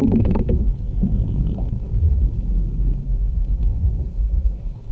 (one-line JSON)
{"title": "Šeimyniškiai, Lithuania, fallen tree", "date": "2022-05-17 18:10:00", "description": "Contact microphone on a wind-broken tree", "latitude": "55.54", "longitude": "25.58", "altitude": "116", "timezone": "Europe/Vilnius"}